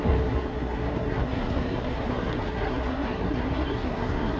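Steady low rumble of wind and road noise on the microphone while moving.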